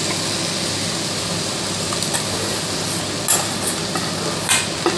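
Grated butternut squash and chopped onions sizzling steadily in hot oil in a frying pan, with a couple of sharp knocks against the pan about three and a half and four and a half seconds in.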